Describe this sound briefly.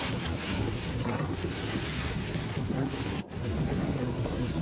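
Small ocean waves breaking and surf washing up the beach, with heavy wind buffeting the microphone.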